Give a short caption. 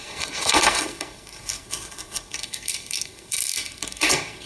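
Utility knife slicing slits into red paper card laid on a cardboard underlay: a few short scraping cuts.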